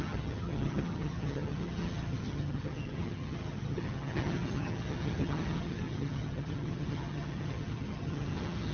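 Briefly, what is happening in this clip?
Freight train of loaded covered hopper cars rolling past close by: a steady rumble of steel wheels on rail, with a few sharp clicks as the trucks pass.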